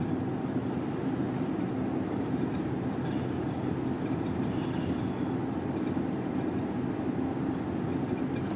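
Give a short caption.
Inside a moving route bus: the steady drone of the engine and drivetrain with road and tyre noise, holding an even level.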